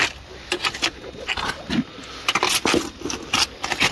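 Loose shore rocks clattering and knocking against each other as they are shifted and turned over, with a short scraping rasp at the start and irregular sharp clacks after it, the loudest about three seconds in.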